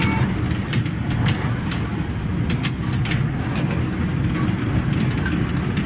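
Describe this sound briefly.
Kiddie-ride mini train running on its track: a steady low rumble with frequent clicks and rattles from its wheels and the couplings between its cars.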